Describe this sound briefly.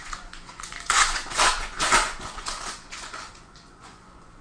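A foil trading-card pack wrapper crinkling and tearing open by hand.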